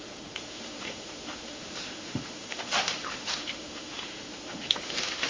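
Close-miked eating: a person biting and chewing a street taco in small corn tortillas, with soft wet clicks and crunches. A few louder clicks come about three seconds in and again around five seconds.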